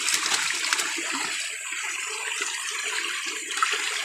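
Stream water rushing and splashing around men wading in the shallows, with a few sharp splashes in the first second.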